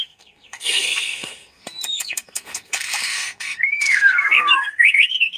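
White-rumped shama calling: a short chirp, then two raspy hissing bursts and a few clicks. About three and a half seconds in comes a clear whistle gliding downward, followed by quick high twittering notes.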